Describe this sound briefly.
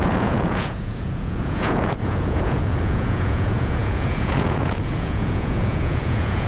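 Airflow rushing over a skydiver's helmet-camera microphone during flight under an open parachute canopy: a loud, steady rush that swells in gusts several times.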